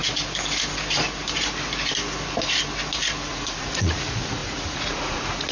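Y-peeler scraping the skin off a raw potato in a run of short, quick strokes, with a dull thud about three and a half seconds in as a peeled potato goes into the bowl.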